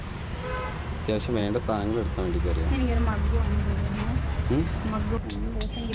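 People talking, with one long drawn-out vocal sound in the middle, over a low rumble that swells for a second or two.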